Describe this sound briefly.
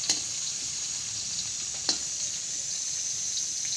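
Sliced onions, green chillies and cumin frying in hot oil in an iron kadai.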